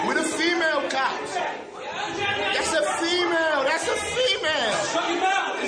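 Several people talking over one another in a hallway, heard through a phone recording, with no single voice clear.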